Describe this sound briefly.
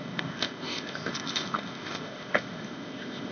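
Bullmastiff chewing on something hard, with irregularly spaced sharp cracks and crunches, a few louder than the rest.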